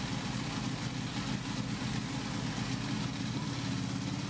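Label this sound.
motorcycle engine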